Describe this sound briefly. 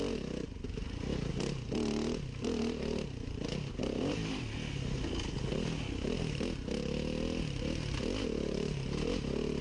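Yamaha WR250F's single-cylinder four-stroke engine revving up and down again and again as the bike is ridden hard along a rough dirt trail, heard close up from the rider's helmet. Frequent knocks and clatter from the bike over the bumps run through it.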